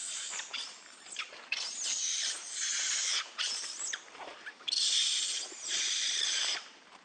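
Baby long-tailed macaque screaming in distress: several long, shrill screams with short gaps between them.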